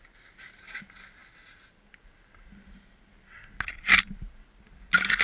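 Skis scraping and hissing over snow as a skier slides down a steep, tight tree run, with a soft hiss early on and several short, loud scrapes in the second half.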